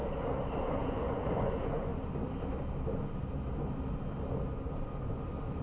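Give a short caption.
Running noise of a JR 681-series limited-express electric train at speed, heard inside a motor car: a steady loud rumble of wheels on rail.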